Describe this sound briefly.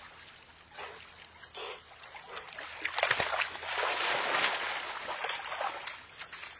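Water splashing and sloshing as Labrador retrievers swim and wade at the edge of a pond.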